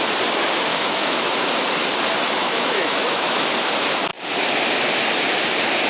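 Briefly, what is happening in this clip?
Heavy floodwater pouring over a dam spillway and churning in white water below it.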